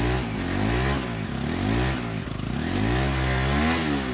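Motorcycle engine revved up and down over and over, about once a second, as the bike sits stuck in deep mud.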